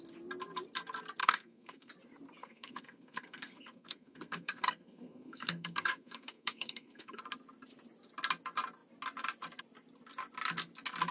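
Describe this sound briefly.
Irregular metallic clinks, taps and rattles of ceramic-coated steel header tubes and bolts being handled and fitted against an engine's cylinder head, coming in bunches of quick clicks.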